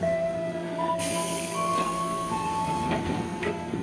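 Interior of a KRL ex-JR 205 series commuter car standing at a platform. A sudden hiss of released air starts about a second in and fades over a couple of seconds, over steady whining tones that change pitch a few times. A few short clunks come near the end.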